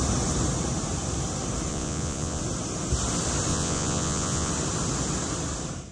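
Hot air balloon's propane burner firing: a loud, steady roar that breaks off for a moment near the end and then starts again.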